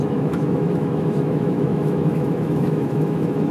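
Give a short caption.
Steady cabin noise of an Airbus A320 in descent, heard inside the cabin by a window seat: engine and airflow rumble with a steady hum carrying a couple of held tones.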